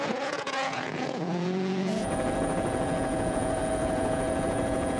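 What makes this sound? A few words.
rally car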